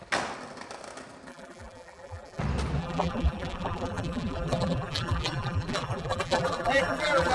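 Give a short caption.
Skateboard sounds: wheels rolling on concrete, sharp clacks of tail pops and landings, and a board grinding along a metal handrail.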